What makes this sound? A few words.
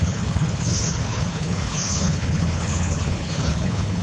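ambience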